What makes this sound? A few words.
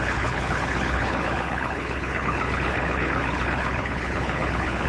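boat engine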